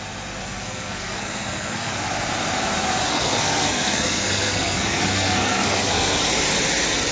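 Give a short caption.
Northern Railway diesel multiple unit running past at the platform: engine and wheels on the rails growing louder as it nears, staying loud as the coaches pass.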